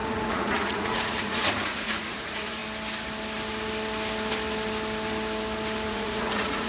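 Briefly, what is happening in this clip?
Wood shavings machine running with a steady multi-tone hum, broken by bursts of crackling and splintering as wood is crushed inside it.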